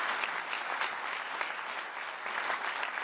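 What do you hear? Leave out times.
Audience applauding, a dense, steady clapping of many hands.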